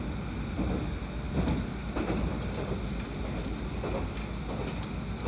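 Passenger train running along the track, heard from inside the front of the car: a steady rumble of wheels on rail, with a few irregular knocks and clatters.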